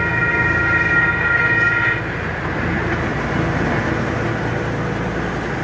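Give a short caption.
Caltrain diesel commuter train rumbling through a grade crossing.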